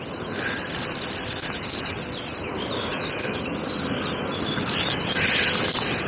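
Lakeside outdoor ambience: faint bird chirps over a steady background hiss, with a few small clicks and a brief louder rustle about five and a half seconds in.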